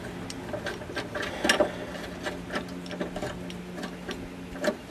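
Ratchet wrench with a 13 mm socket on an extension clicking in short, uneven runs as it is worked back and forth to loosen the bolts holding the exhaust.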